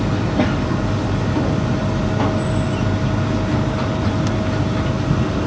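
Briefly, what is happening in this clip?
Steady mechanical hum of kitchen equipment with a faint constant tone.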